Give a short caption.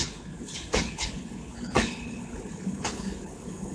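AC express passenger coaches rolling past over jointed track: a low running rumble with sharp, irregularly spaced clacks and knocks as the wheels cross rail joints.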